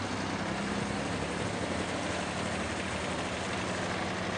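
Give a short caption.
Tractor engine running steadily under way, heard from inside the cab, with road and cab rattle noise.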